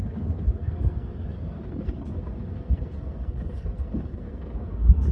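Mitsubishi PJ-MP37JK city bus idling at a stop, a steady low diesel rumble with a few faint ticks.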